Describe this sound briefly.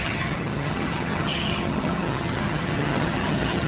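Heavy diesel engines of container-handling machines and a tractor-trailer hauling a shipping container, a continuous loud rumble.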